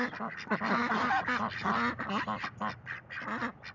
Sound effects > Animals
Waterfowl - Ducks; Various Domestic Ducks Quacking, Close Perspective
Recorded with an LG Stylus 2022.